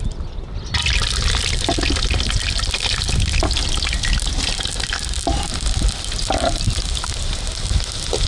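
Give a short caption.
Chopped onions frying in hot oil in a steel karahi.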